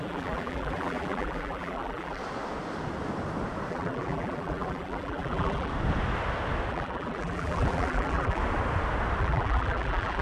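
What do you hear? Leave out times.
Sea waves breaking on a pebbly beach, with wind buffeting the microphone.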